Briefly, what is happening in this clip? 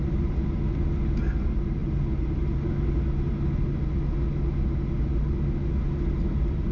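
Cabin noise of a Boeing 737-800 taxiing after landing: a steady low rumble from its CFM56 engines at idle thrust and the airframe rolling, with a held hum.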